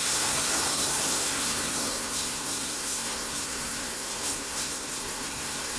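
Chicken stock poured into a hot oil-and-flour roux in a stainless steel pan: a sudden loud sizzling hiss that slowly dies down as the pan is stirred.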